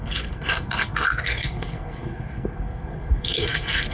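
Metal twist cap of a small glass drink bottle being unscrewed by hand: a run of sharp clicks and crackles as the seal breaks and the cap turns, then a second short burst of clicks near the end.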